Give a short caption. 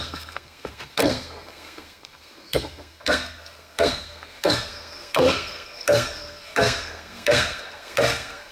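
Wood being chopped with a blade.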